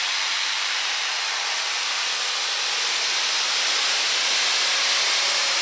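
Multi-engine supercharged modified pulling tractor under full throttle as it drags the weight-transfer sled down the track: a loud, steady roar that grows a little louder about halfway through.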